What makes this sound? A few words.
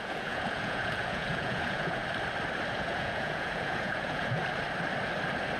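creek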